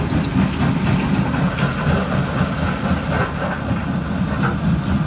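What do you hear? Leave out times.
Mobile rock crusher crushing blasted stone: a continuous grinding and clattering of rock over the steady rumble of diesel engines, including the Volvo tracked excavator feeding it.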